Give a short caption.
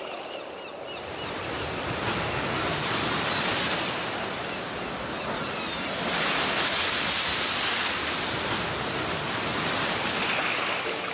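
Sea surf washing and breaking against shoreline rocks, swelling and ebbing.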